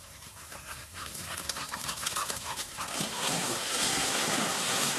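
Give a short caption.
Labrador retrievers plunging into a pond and splashing through the shallows.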